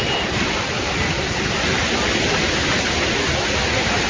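Steady wash of small waves breaking along a sandy shore: an even, unbroken noise with no distinct events.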